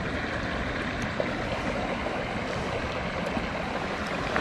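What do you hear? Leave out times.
Shallow stream running steadily over a gravel riffle.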